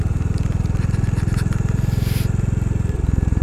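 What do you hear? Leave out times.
Royal Enfield Classic 350's single-cylinder engine running steadily under way.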